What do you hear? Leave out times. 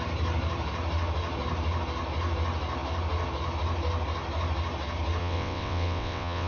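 Narrowboat engine running steadily with a deep, even hum.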